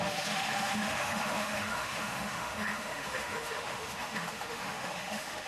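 Toilet flushing: a sudden rush of water that starts abruptly and slowly tapers off.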